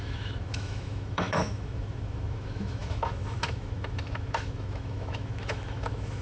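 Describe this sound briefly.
Socket ratchet and small metal tools clicking and clinking in irregular, separate clicks while working at tight screws in a wooden radio cabinet base, over a steady low hum.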